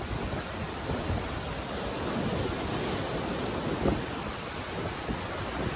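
Steady rushing of strong stormy wind, with a low rumble where the wind buffets the microphone.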